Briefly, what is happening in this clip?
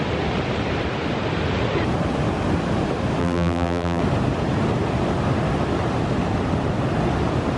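Sgwd Isaf Clun-Gwyn, a tiered river waterfall in full flow, close by: loud, steady rushing water.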